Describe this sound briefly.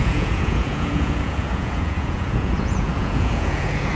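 Street traffic.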